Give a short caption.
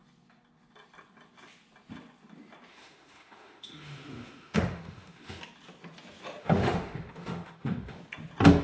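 Irregular metal clanks and knocks as a Kawasaki V-twin engine is set down into a John Deere Z810A zero-turn mower's frame, with a rattle from the fuel gauge float inside the mower's fuel tank.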